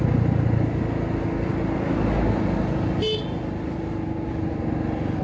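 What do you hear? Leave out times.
Motorcycle riding along a road, its engine and the rush of travel making a steady noise.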